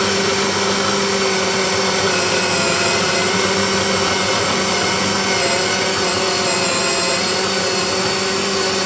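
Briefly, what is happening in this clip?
Small electric food chopper's motor running steadily while its blade blends a burger mixture of minced meat, onion and egg.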